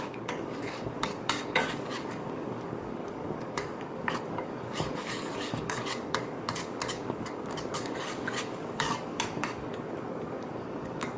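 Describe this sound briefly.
Metal spoon stirring a gochujang sauce in a stainless steel frying pan, with irregular clinks and scrapes against the pan as the sauce heats toward a boil.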